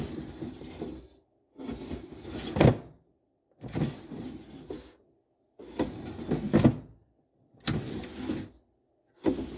Sound effects > Objects / House appliances
DOORAppl-Samsung Galaxy Smartphone Air Fryer, Tray, Sliding Open, Close Nicholas Judy TDC
An air fryer tray sliding open and closed.
open, air-fryer, Phone-recording, tray, foley, close, slide